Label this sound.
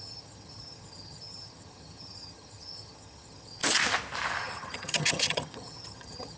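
rifle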